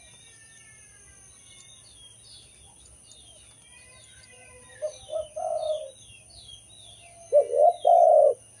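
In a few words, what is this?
dove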